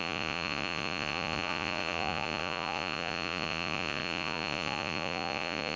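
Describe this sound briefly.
Thermal oil boiler room machinery running: a steady, loud mechanical roar with a thin high whine over it.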